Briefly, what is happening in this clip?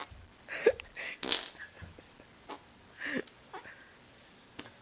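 A series of armpit farts: a hand cupped under the armpit is pumped against it by the arm.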